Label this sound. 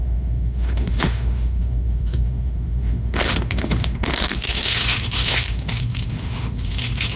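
packaging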